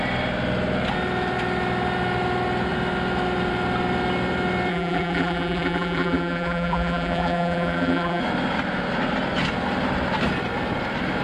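John Deere 2038R compact tractor's three-cylinder diesel engine running steadily under load while it pulls a soil pulverizer over loose dirt, with a couple of light clicks about nine and a half seconds in.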